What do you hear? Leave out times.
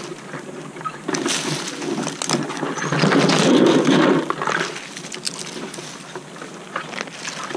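Handling noise from a tree climber working in the canopy: irregular scraping and rustling against branches and leaves, with scattered small clicks of rigging hardware and steel cable.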